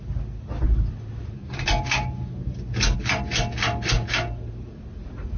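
Sharp plastic clicks as a hand handles the baseball light fitting on a spinning Hunter ceiling fan: two clicks about one and a half seconds in, then a quick run of six. A dull knock comes just before, and the fan motor hums low underneath.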